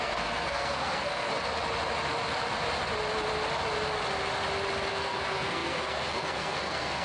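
Many thin arching fountain jets splashing into a pool: a steady rushing hiss of falling water.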